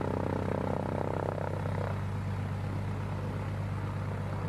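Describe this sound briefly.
Cessna 182P Skylane's six-cylinder Continental O-470 piston engine being started: a rapid, regular ticking as the starter cranks it.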